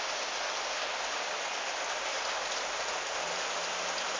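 Rain falling steadily, a dense even hiss of rain on the street and roofs.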